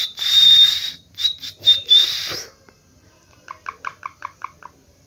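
Indian ringneck parakeet giving a string of loud, high whistling calls for about three seconds, then a quick run of about seven short, softer chirps.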